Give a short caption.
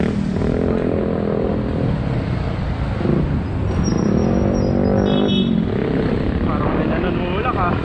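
Street traffic heard from a moving bicycle: motor vehicle and motorcycle engines passing, their pitch rising and falling.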